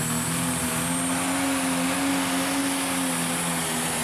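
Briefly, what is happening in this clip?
Pro stock pulling tractor's turbocharged diesel engine running flat out under full load while dragging a weight-transfer sled, a high turbo whistle riding over the engine note.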